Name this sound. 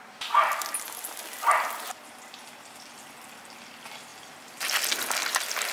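deep frying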